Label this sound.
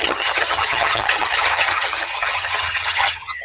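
running water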